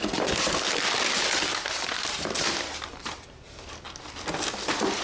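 Crinkling and rustling of packaging as books are rummaged for and handled. It is busiest for the first two or three seconds, dies down in the middle, and picks up again near the end.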